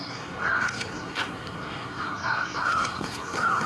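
Birds calling outdoors in short, repeated arching calls, with one sharp click about one and a half seconds in.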